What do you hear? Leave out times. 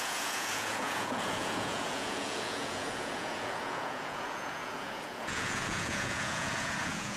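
Road traffic going by outdoors, heard as a steady roar of passing vehicles.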